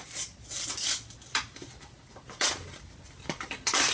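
Plastic and cardboard toy packaging crinkling and crackling as it is peeled off by hand, in short uneven bursts, with a sharp snap about two and a half seconds in and the loudest crackle near the end.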